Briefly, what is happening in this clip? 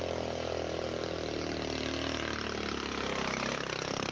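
Small motorcycle engine running as the bike rides toward the listener, growing steadily louder.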